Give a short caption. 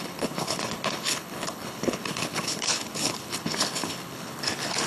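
Tissue paper and a cardboard gift box being handled and opened, the paper rustling and crinkling.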